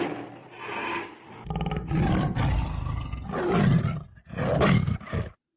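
Tiger roaring and growling: about five rough roars in a row with a deep rumble under them, cutting off abruptly near the end.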